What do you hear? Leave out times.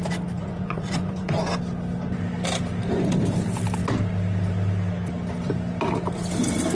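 Kitchen knife cutting tomatoes on a wooden cutting board: irregular, sharp knocks of the blade striking the board.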